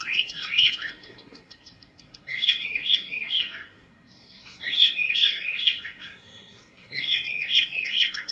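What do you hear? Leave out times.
Cockatiel chicks begging as a parent feeds them.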